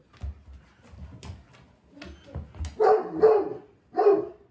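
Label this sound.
dog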